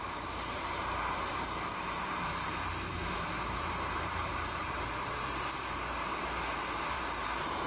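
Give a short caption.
TIG welding arc from a YesWelder Flux 135 Pro, lift-started, burning on galvanized mild steel with stainless filler rod.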